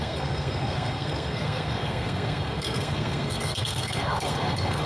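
Metal spoons clinking and scraping against ceramic plates during a meal, quiet at first, then a cluster of sharp clinks about three to four seconds in, over a low steady hum.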